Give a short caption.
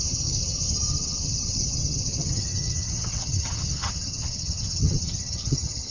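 Steady high-pitched chorus of crickets chirring without a break.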